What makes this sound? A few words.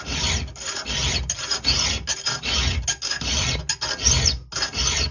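file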